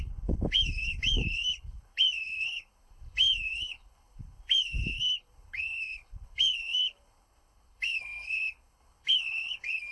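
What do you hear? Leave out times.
Finger whistling imitating bird calls.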